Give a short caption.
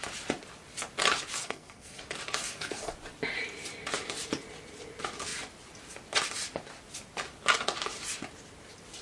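Tarot deck being shuffled by hand: a run of irregular papery riffles and card taps.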